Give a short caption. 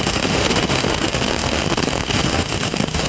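Caterham Seven race car's engine running hard at racing speed, heard from an onboard camera with wind rushing over the open car, making a loud, steady roar of engine and air with no letup.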